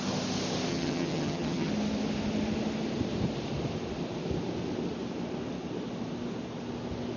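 Ski boat's engine passing close by with a rush of spray hitting the water and shore at the start, then the engine easing away as the wake washes in.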